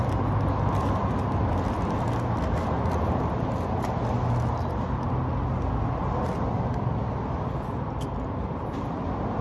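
Steady low rumble of vehicle noise, even in level throughout, with a few faint clicks and rustles of food being handled and eaten close to the microphone.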